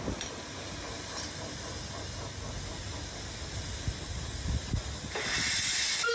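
Steam locomotive letting off a burst of steam: a loud hiss starting about five and a half seconds in and lasting about a second, with a short high tone near its end.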